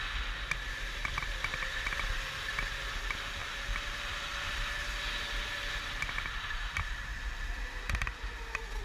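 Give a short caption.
Electric go-kart motor whining, its pitch rising and falling with speed through the corners, over a low rumble with occasional knocks.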